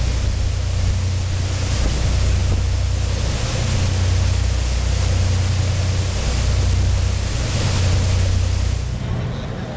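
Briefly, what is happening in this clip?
Ferry engines droning steadily, with wind buffeting the microphone.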